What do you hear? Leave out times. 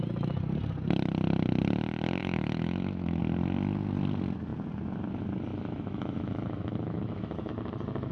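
Off-road racing motorcycle engines, heard across several edited shots.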